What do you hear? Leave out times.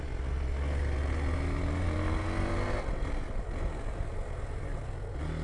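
Motorcycle engine accelerating, its revs rising and dropping back several times as it goes through the gears, under heavy wind noise on the microphone.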